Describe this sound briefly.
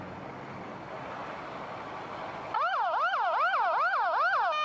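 Emergency vehicle sirens over a steady rush of traffic noise.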